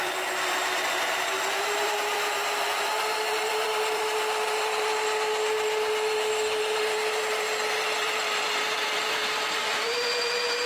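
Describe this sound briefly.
Twin 50 mm electric ducted fans of a scratch-built RC Gulfstream G650 model jet whining steadily as it taxis, the pitch shifting with the throttle.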